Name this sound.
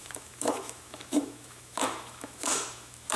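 slime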